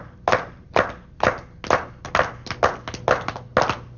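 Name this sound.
hand clapping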